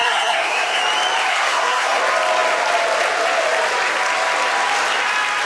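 Large crowd cheering and applauding steadily, with one high wavering call rising over the noise for the first second and a half. The cheering greets the Falcon Heavy side boosters touching down on their landing pads.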